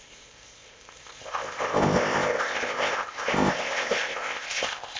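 Water splashing, starting about one and a half seconds in and continuing in a rough, uneven run.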